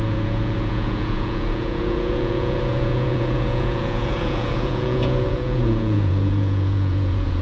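Ferrari 458 Spider's naturally aspirated V8 running steadily under light load, its pitch creeping slowly upward, then stepping down about five and a half seconds in at a gear change. Road and wind noise run underneath.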